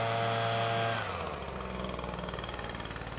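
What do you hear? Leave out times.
Gas-powered handheld leaf blower.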